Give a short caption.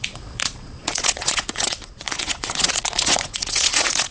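Metallic anti-static bag crinkling and crackling as it is opened and handled by hand.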